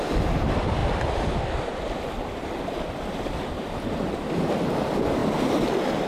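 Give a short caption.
Sea waves surging and breaking against a rocky shoreline.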